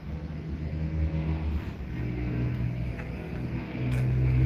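A low, steady motor rumble, like a vehicle engine running, growing louder about four seconds in.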